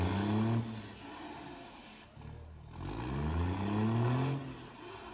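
Heavy truck's diesel engine revved twice through a long chrome straight exhaust pipe. Each rev climbs in pitch for about a second and a half, then drops back to idle.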